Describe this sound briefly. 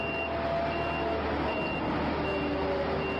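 Mobile harbour crane running with a steady low machinery drone while it hoists a double stack of containers.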